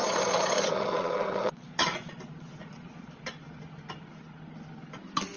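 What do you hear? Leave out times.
An angle grinder cuts a steel flat bar.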